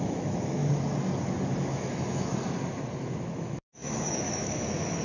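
Steady road traffic noise from cars and motor scooters on a busy street. A brief moment of silence falls about four seconds in, and a thin high whine joins after it.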